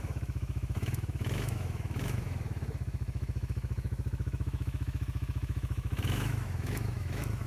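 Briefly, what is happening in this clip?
Side-by-side UTV engine running with a steady low drone as it drives a rough woods trail.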